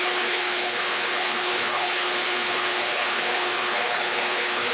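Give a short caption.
Project Gemini Tesla coil firing, sparks streaming from its toroid with a loud, steady buzzing hiss. The coil is being test-run after its arc-damaged secondary windings were repaired.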